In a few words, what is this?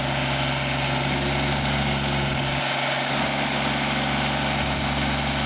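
tractor engine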